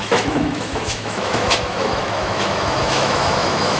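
Large particleboard sheets being carried and handled: a few sharp knocks, about a second apart, over a steady rumbling din.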